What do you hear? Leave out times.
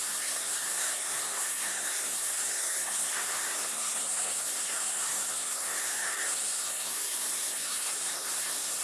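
Gravity-feed airbrush spraying paint with a steady hiss of air.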